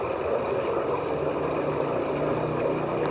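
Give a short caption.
Steady rushing, gurgling water noise in the angelfish pond.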